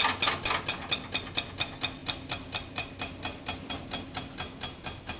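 Excavator-mounted hydraulic breaker hammering its chisel into the road surface, a fast even run of strikes about five a second that grow a little weaker toward the end, over the steady hum of the excavator's engine.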